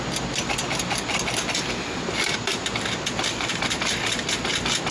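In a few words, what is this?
wire handling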